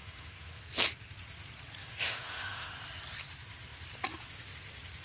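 A cast net being picked through by hand to free small fish: a few sharp clicks and taps, the loudest about a second in. Under them run a steady low rumble and a faint high pulsing chirp.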